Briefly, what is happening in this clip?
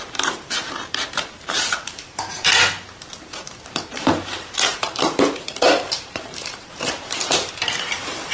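Scissors snipping and slicing through packing tape on a cardboard box, mixed with irregular rustling, crinkling and tearing as the cardboard flaps and tape are pulled open, with a few sharp knocks.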